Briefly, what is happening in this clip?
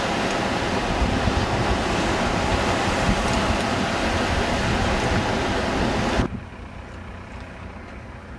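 Loud, steady wind noise on the microphone mixed with the wash of surf from a storm high tide.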